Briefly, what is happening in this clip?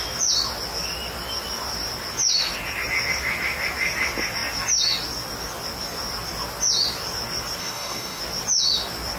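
Forest ambience: a steady high insect trill.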